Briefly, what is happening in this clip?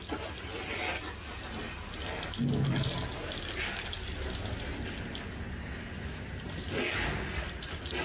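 Water from a garden hose spraying and splashing over a horse's coat while it is being bathed. A few brief louder sounds break in.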